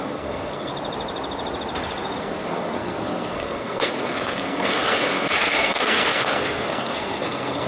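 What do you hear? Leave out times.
Insects chirping steadily, with a fine pulsing high trill over a constant high tone.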